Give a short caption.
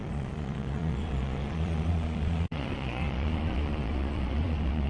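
Steady road traffic from cars going by on a street, with a low engine hum underneath.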